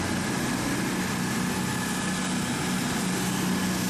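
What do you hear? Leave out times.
CrossCountry Voyager diesel multiple units' underfloor diesel engines idling steadily.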